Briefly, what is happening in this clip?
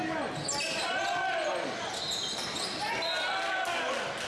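Basketball game in a large gym: the ball bouncing on the hardwood court, a few short high sneaker squeaks, and players' voices calling out, all echoing in the hall.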